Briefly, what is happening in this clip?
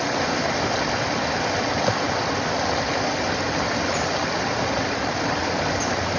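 Small backyard waterfall: water running steadily down a rocky cascade into a pond, a constant even rushing.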